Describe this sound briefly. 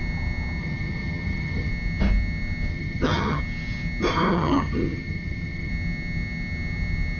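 Hankai Tramway streetcar running along the track.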